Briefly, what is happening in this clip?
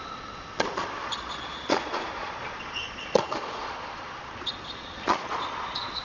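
Tennis balls being struck by rackets and bouncing on an indoor hard court during a practice rally.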